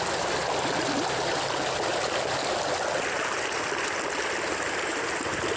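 Shallow river water rushing over stones: a steady, even babble of flowing water.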